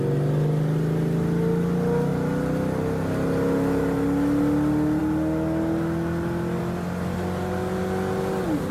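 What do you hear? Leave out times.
Car engine and road noise heard from inside the cabin while driving.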